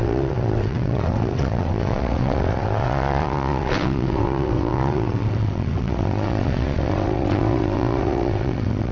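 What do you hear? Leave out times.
Single-cylinder four-stroke ATV engine running steadily while riding, its pitch rising and falling with the throttle. Scattered knocks and rattles come from the machine bouncing over the rough trail.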